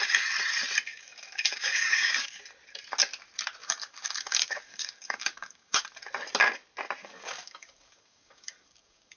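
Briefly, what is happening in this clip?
Plastic bottle being sliced into a thin strip by a Swiss Army knife blade set through a bottle cap, a scratchy, crackling rasp as the plastic is pulled past the blade.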